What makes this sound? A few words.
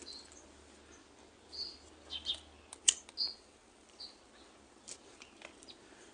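bird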